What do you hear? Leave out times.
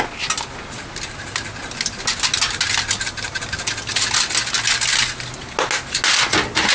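Spice shakers being shaken over food on aluminium foil: light rattling ticks with a few sharp clicks.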